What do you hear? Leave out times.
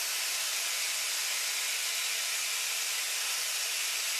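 Angle grinder grinding steel: a steady hiss that runs on without a break.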